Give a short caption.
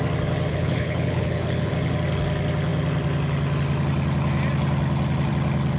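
Aston Martin Vantage sports car engine running close to its exhaust.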